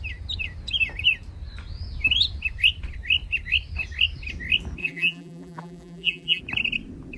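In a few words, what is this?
bird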